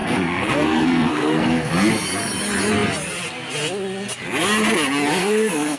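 Several dirt bike engines revving, their pitch rising and falling again and again as the bikes accelerate and back off.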